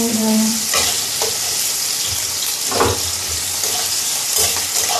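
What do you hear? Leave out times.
Chowmein stir-frying in a hot pan: a steady sizzle with repeated scrapes and taps of a utensil against the pan as it is stirred.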